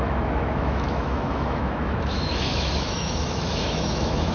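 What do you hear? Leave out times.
Diesel locomotive-hauled train approaching.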